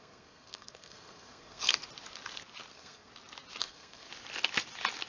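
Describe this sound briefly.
Rustles and small clicks of latex-gloved hands handling and squeezing small plastic bottles to dispense two-part glue onto a card.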